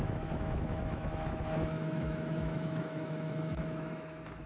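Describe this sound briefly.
Jon boat's outboard motor running steadily under way.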